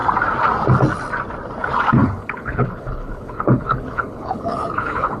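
Sea water lapping and slapping against a kayak hull, muffled, with three dull knocks spread over a few seconds.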